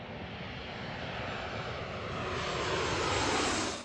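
Jet engines of a Boeing 737 Next Generation airliner (CFM56-7B turbofans) on final approach, growing steadily louder as it comes overhead, with a whine that slowly falls in pitch. The sound cuts off abruptly near the end.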